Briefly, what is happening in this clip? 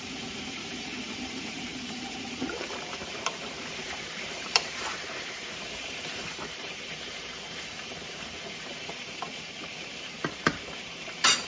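Beef stew bubbling at a boil in a large pan while a wooden spoon stirs through it, with several clinks of the pan's glass lid being lifted and set back on.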